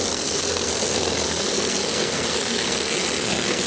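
A pack of racing go-kart engines running together as the field circles the track, a dense, steady drone with no single engine standing out.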